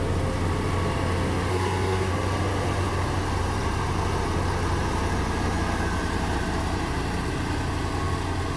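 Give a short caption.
Diesel engine of a LiuGong padfoot soil-compactor roller running steadily as the machine works over loose soil, with a steady low hum.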